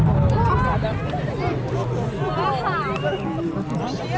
Lidzbark Warmiński, Bishops Castle, Battle - Napoleon's battle (part 2)
The biggest battle of Napoleon's east campaigne which took place in Warmia region (former East Preussia).